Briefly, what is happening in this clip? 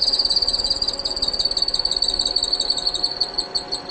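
A counterbore in a milling machine spindle squealing in rapid high-pitched pulses as its cutting edges start to bite into an ABS plastic block.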